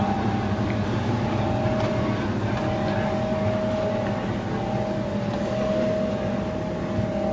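Steady machine hum inside an aircraft cabin, with two constant whining tones over a low drone and no change in pitch.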